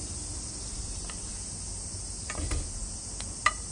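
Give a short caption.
Chicken leg frying in hot oil and teriyaki sauce in a steel wok.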